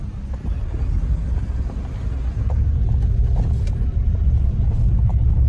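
Car driving over a rough dirt road, heard from inside the cabin: a low rumble that grows louder about half a second in and again around two and a half seconds in, with a few light knocks.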